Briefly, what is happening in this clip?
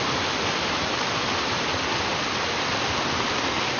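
Shallow, rocky mountain creek rushing and splashing over boulders in small cascades: a steady, even rush of water.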